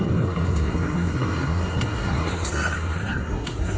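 Steady low rumble of roadside traffic, with a few sharp knocks, the clearest about two seconds in and near the end, as a knife chops into palmyra fruit (ice apple).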